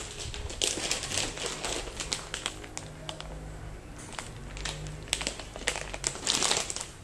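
Crinkling and rustling in several irregular bursts, with scattered small clicks of things being handled.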